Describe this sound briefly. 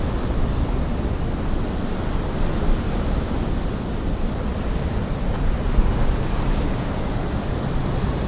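Ocean surf.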